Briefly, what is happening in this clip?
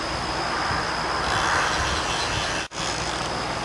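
Steady rushing outdoor noise of a flowing river and wind on the microphone.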